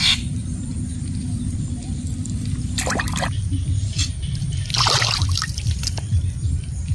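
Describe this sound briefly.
Water splashing and trickling in short, irregular bursts as hands work in shallow creek water, over a low, steady background noise.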